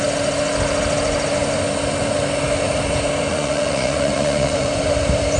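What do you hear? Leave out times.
Steady hum with a few constant tones from a single-cup electric coffee maker brewing, powered through a 750-watt power inverter that it runs near its limit.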